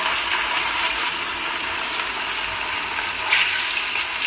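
Steady sizzling hiss of fish deep-frying in hot oil, briefly louder about three and a half seconds in.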